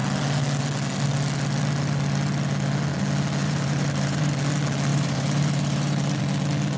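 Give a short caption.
A pulling vehicle's engine runs loudly and steadily.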